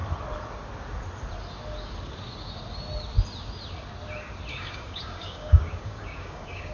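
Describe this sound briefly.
Birds singing in short bursts of quick, varied chirping phrases.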